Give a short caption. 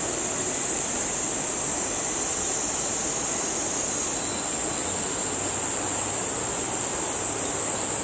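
Nankai 2000-series electric train pulling away round a curve.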